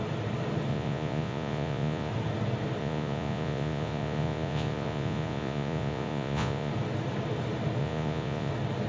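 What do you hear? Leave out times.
Steady low-pitched rushing hum of a fan, with three faint clicks spaced through it.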